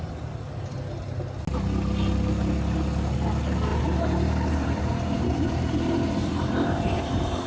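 Engine and road noise of a small goods pickup heard from its open cargo bed while driving in town traffic: a steady low running hum that gets louder about one and a half seconds in as the vehicle picks up.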